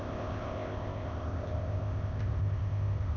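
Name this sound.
diesel train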